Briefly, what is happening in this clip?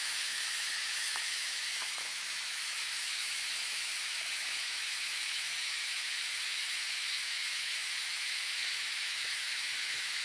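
Fire-heated stones hissing and steaming in water in a birch bark container during stone boiling: a steady hiss.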